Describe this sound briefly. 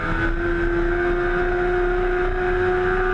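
Suzuki GSX-R1000's inline-four engine heard from the rider's seat at track pace.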